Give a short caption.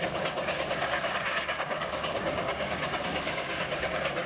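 1914 Rumely 20-60 tractor working under load pulling an eight-bottom plow, its engine exhaust beating in a fast steady rhythm.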